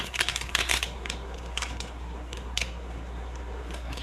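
Foil wrapper of a chocolate protein bar crinkling in a few quick bursts over the first second and a half, with one more near three seconds in, as the bar is bitten and chewed. A steady low hum runs underneath.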